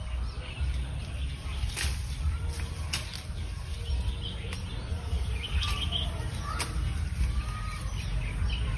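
Bamboo pole knocking among star fruit tree branches: a few sharp knocks, about two and three seconds in, and a louder one near the end, over a low steady rumble with faint bird chirps.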